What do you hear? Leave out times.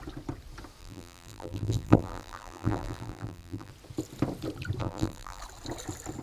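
Irregular knocks and thumps in a small aluminum jon boat as the anglers move and handle their gear.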